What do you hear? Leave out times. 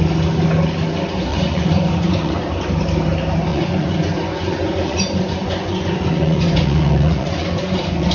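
An engine running steadily at idle, a low even hum, with a few light metallic clinks of hand tools against brake parts.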